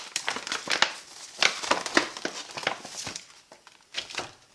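Paper packaging rustling and crinkling in irregular bursts as a paper gift bag and its wrapping are handled and opened.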